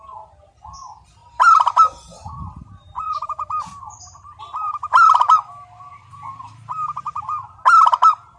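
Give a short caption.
Zebra doves (perkutut) cooing in rapid strings of short rolling notes.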